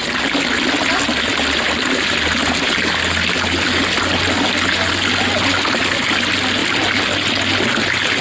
Schiltach, Deutschland - Schiltach, Market Place, Fountain
At the historical market place of the town. A warm and sunny spring evening. The sound of the water being spreaded out of 4 different water arms and two kids playing at the fountain.
soundmap d - social ambiences, water sounds and topographic feld recordings